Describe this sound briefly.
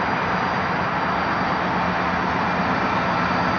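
Diesel road-switcher locomotive running as it pulls a cut of freight cars slowly through the yard, with the steady rolling rumble of the cars and a faint high squeal that wavers up and down.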